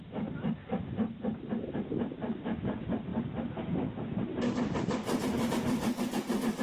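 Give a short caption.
Harz narrow-gauge steam locomotive pulling away, its exhaust beating in a quick even rhythm and steam hissing around its cylinders.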